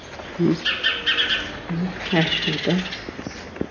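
A small bird chirping in the background: a run of quick high notes about a second in, then a short trill.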